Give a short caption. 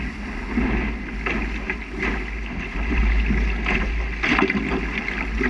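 Water rushing and spraying off the hull of a small Spiral sailing dinghy sailing fast through chop, with a heavy rumble of wind buffeting the microphone and scattered splashes.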